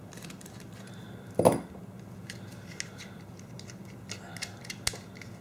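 Scattered small clicks and ticks of a small screwdriver working at a plastic mains plug to open its housing, with a louder clack about one and a half seconds in and a sharp click near the end.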